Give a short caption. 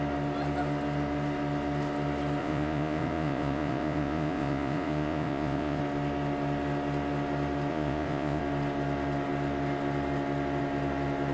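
Motorboat engine running steadily at constant throttle, a continuous even hum with a fast low pulse.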